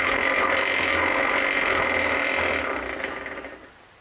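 Home-built dyno's brake wheel turned by hand, whirring steadily as it spins, then fading away near the end.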